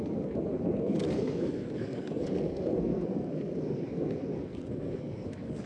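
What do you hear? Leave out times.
Steady wind rushing over the microphone on open water, with water lapping at a kayak's hull. A few light clicks and knocks come from fishing gear being handled.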